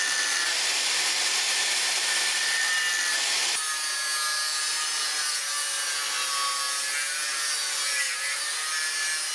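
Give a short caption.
DeWalt angle grinder with a thin cutoff wheel cutting through steel, a loud grinding hiss over a motor whine that wavers and dips in pitch as the wheel is pushed into the cut.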